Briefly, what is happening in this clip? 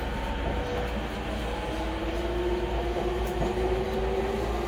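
E231-series electric commuter train running: a steady rumble of wheels on rail under a whine from the traction motors that glides upward in pitch as the train picks up speed.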